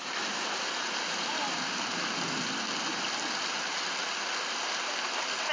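Steady heavy rain falling, an even hiss that holds at one level throughout. A person's voice breaks in briefly just before the end.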